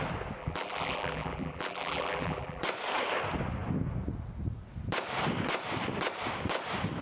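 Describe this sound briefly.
Grand Power X-Calibur MK 23 9mm pistol being fired.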